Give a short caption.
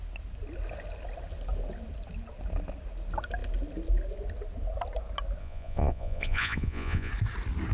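Muffled water noise from a camera held under the surface: a steady low rumble with scattered sharp knocks and clicks.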